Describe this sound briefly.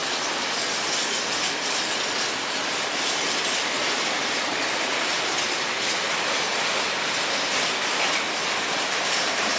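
A freight train's wagons rolling steadily past, wheels clacking over the rail joints.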